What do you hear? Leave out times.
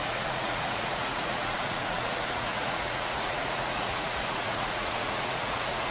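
Mountain river water rushing over rocky riffles and small waterfalls: a steady, even rush of white water.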